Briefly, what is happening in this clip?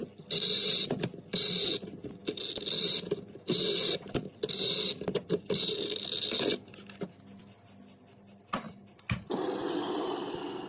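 Bottle cutter's scoring wheel scratching a line into a glass wine bottle as the bottle is turned on the rollers, in a series of short, high, hissing scrapes.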